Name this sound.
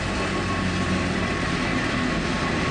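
tram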